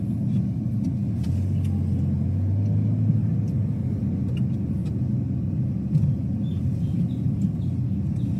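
Car driving slowly, heard from inside the cabin: a steady low rumble of engine and road noise with a low engine hum.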